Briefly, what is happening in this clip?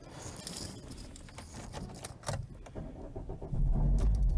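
A few light clicks and rattles.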